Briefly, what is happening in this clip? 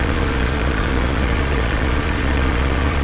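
John Deere 1025R compact tractor's three-cylinder diesel engine running steadily as the tractor drives along.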